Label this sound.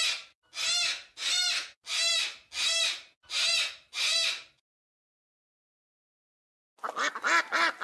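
birds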